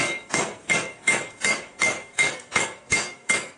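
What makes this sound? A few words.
hammer on anvil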